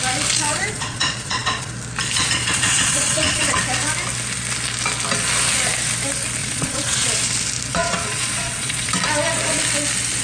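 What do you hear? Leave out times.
Swordfish steak frying in oil in a cast-iron skillet: steady sizzling, with frequent small crackles and pops of spitting oil.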